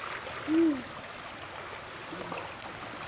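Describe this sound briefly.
River water rushing steadily over rocks under a constant high insect drone, with scattered sharp ticks.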